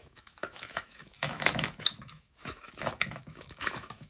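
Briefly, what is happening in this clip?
A Jack Russell Terrier puppy biting and pawing at a plastic toy package, which crinkles in irregular bursts along with scattered knocks and thuds.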